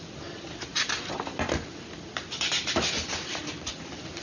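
Paper pages of a picture book being handled and turned by hand: soft rustles and a few light clicks and knocks, starting about a second in. The sharpest knock comes about one and a half seconds in.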